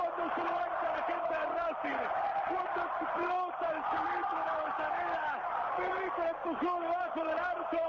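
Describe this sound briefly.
A male radio football commentator talking fast and without pause in Spanish, in a high, raised voice, just after a goal.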